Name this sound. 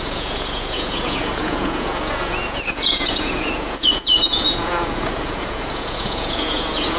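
songbird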